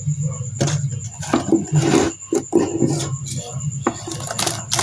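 Plastic containers being handled on a tabletop: a series of light knocks and short scraping rustles. A steady low hum and a faint high whine run underneath.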